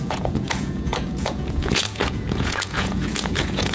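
Soft pink fluffy slime being kneaded and squished by hand, giving irregular sticky pops and clicks, several a second, with a louder one about two seconds in.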